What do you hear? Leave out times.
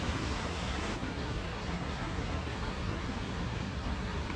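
A waterfall in flood, swollen by rain and snowmelt, pouring heavily over a rock ledge: a steady rushing of water.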